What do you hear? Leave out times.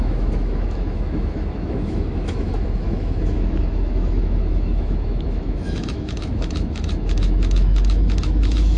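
MBTA diesel locomotives, a GP40MC and F40PH-3Cs, passing slowly at close range with a steady low engine rumble and wheels clicking over the rail joints.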